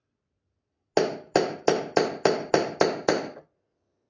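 Eight quick hammer blows, about three a second, each with a short ring, driving a new ball bearing into a riding lawn mower's front wheel hub. The bearing is going in on one side but not the other.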